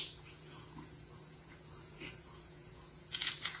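Crickets chirping steadily in the background. About three and a half seconds in, a few crisp crunches as a dry, crunchy polvilho peta biscuit is bitten and chewed.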